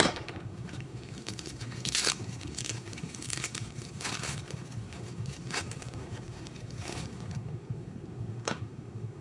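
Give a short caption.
Thin paper wrapper crinkling and tearing as it is unwrapped and crumpled by hand.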